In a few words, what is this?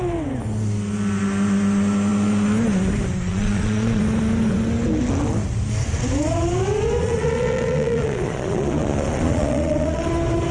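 drone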